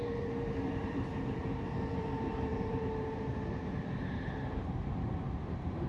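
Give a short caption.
Class 455 electric multiple unit heard from on board: steady wheel-and-rail rumble with the whine of its traction motors.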